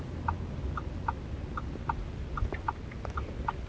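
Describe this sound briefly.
Level-crossing audible alarm heard faintly through a closed car.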